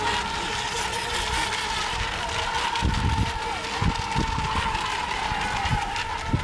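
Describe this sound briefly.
Electric RC racing boats running at speed on the water, a steady high-pitched motor whine.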